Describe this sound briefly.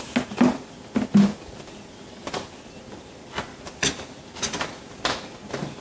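Kittens scrambling about a carpeted cat tree: scattered faint taps and scratches of paws and claws.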